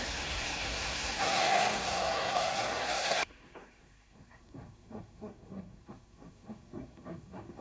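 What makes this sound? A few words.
steam locomotive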